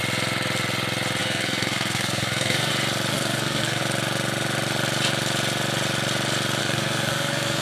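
Honda GX series four-stroke petrol engine of a Meccanica Benassi BL-105 walk-behind tiller running steadily. The engine note changes slightly about two and a half seconds in.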